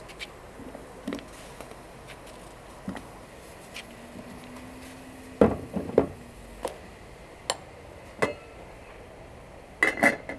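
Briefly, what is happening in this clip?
Dishes and kitchen utensils clinking and knocking in scattered separate strikes.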